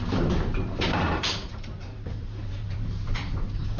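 Mill-driven wooden stamper of a windmill oil mill's wedge press pounding the wedge, a few heavy knocks, irregularly spaced, over the steady low rumble of the mill's running gear; the blows drive the wedge in to squeeze oil from the seed cakes. Quite noisy.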